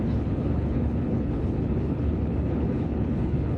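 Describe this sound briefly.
Steady jet-engine drone and rushing air inside the cabin of an Airbus A320 climbing out after takeoff, heard from a window seat over the wing, with a low steady hum running through it.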